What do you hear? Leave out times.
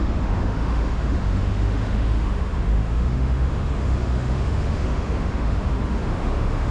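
A car driving along a busy city road: a steady low rumble of engine, tyre and traffic noise.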